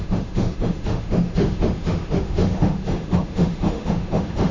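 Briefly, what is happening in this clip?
Class 01 steam locomotive 01 118 working up a steep gradient.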